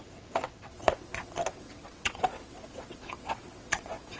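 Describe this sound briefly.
Chewing fermented skate (hongeo), its cartilage crunching in many quick, irregular clicks.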